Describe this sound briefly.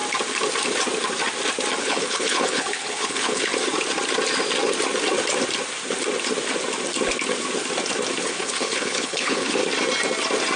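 Wooden stirring stick sloshing and knocking in a metal pot of thin vegetable soup as peanut paste is mixed into it.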